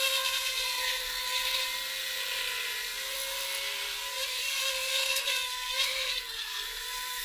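Eachine FB90 FatBee 2S brushed micro quadcopter in flight, its four ducted four-blade props giving a steady high whine. The pitch wavers up and down with throttle through the second half.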